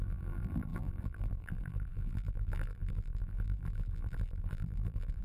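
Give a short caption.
Mountain bike riding downhill over a rough, wet forest trail, heard from a handlebar-mounted camera: continuous rattling and clattering of the bike and camera mount over bumps, with wind buffeting the microphone as a loud, steady rumble.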